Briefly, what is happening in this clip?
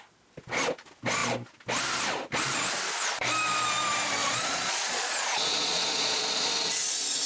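Handheld corded drill run in short bursts, its pitch rising and falling with each squeeze of the trigger, as a bit bores through stacked plywood.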